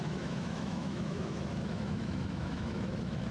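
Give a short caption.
F-15E Strike Eagle taking off in afterburner: a loud, steady jet roar from its twin afterburning turbofans as it runs down the runway and climbs away.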